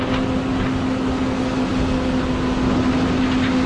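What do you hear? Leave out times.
Combine harvester and farm machinery running steadily while harvesting corn, broken by abrupt cuts between takes.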